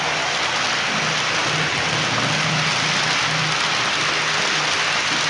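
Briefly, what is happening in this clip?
H0-scale model freight train of VTG tank wagons rolling past on the layout's track: a steady hiss-like running noise of wheels on the rails, with a low hum underneath that swells and fades.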